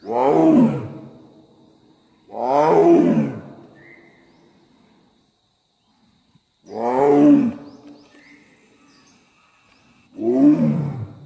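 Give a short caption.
Royal Bengal tiger roaring.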